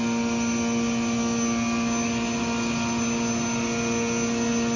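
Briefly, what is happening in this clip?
Steady running of a MultiCam 3000-series CNC router's machinery: an even whir with several held hum tones that stay at one pitch throughout.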